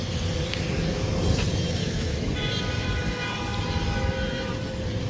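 A horn sounds one long steady blast for about two seconds, starting about halfway in, over a steady low rumble of distant traffic and wind.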